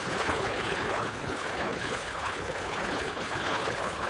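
Steady rushing noise of wind on the microphone, even throughout with no distinct knocks or calls.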